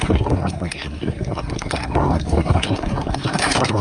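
Small waves sloshing and washing over a seawall block at the waterline, with wind rumbling on the microphone. The wash grows busier in the second half.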